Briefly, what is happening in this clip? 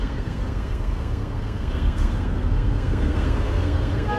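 Busy street traffic with a steady engine rumble.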